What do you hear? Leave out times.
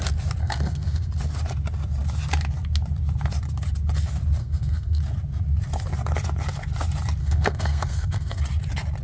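Origami paper crackling and rustling as fingers fold and pinch its creases, with scattered small crisp clicks and a few sharper ones. A steady low hum runs underneath.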